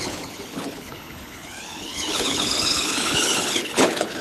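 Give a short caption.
Stock electric motors of Tamiya radio-controlled cars whining up and down in pitch as the cars accelerate and back off, over a rough scrabbling of tyres on dirt, with a few sharp knocks.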